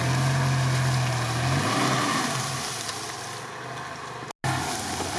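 Mitsubishi Pajero 2 engine revving hard under load in deep mud on a tow rope, easing off about two seconds in. The sound cuts out for an instant about four and a half seconds in.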